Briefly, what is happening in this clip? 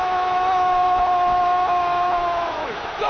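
A Spanish-language football commentator's long, drawn-out goal cry.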